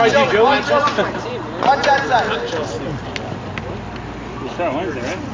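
Indistinct voices of people talking and calling out, loudest in the first couple of seconds and fainter after, over a steady low hum.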